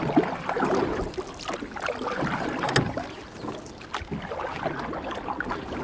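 Water splashing and dripping as double-bladed paddles dip into the water beside a tandem kayak, with scattered small clicks and one sharp knock about three seconds in.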